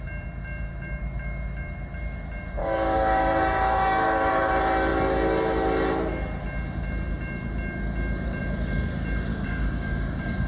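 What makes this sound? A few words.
train horn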